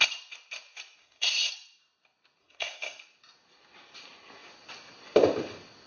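A cordless drill-driver run in short bursts, with sharp clicks and knocks, as it backs fasteners out of a Tecumseh small engine. Near the end comes a louder dull thump.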